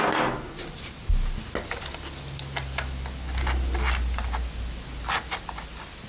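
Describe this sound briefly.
Depth guard being slid and clicked into place on the head of a Parkside PRSA 20-Li A1 cordless drywall cutter: quick runs of small clicks and ticks with scraping rubs.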